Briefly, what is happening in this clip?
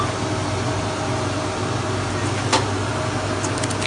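Electric hair clippers humming steadily.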